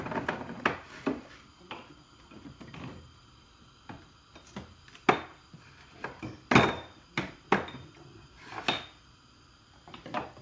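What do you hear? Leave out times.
Kitchen handling sounds at a stainless steel mixing bowl: irregular taps, clinks and knocks of a utensil and containers.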